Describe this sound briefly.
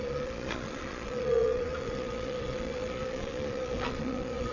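JCB 3DX backhoe loader running under load while its backhoe digs: the engine and hydraulics give a steady whine that sags briefly in pitch several times as the arm takes load, with a few sharp knocks from the bucket and linkage.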